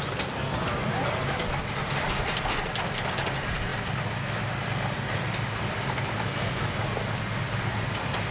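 Steady low engine-like hum with faint voices in the background.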